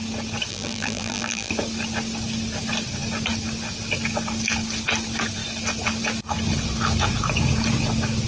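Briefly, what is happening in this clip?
Chewing and mouth sounds of a person eating soft steamed idli with tomato chutney, with many short sharp clicks scattered throughout. A steady low hum runs underneath.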